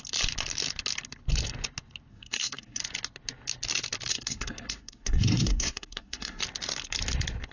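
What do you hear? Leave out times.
Foil wrapper of a hockey card pack being torn open and crinkled by hand.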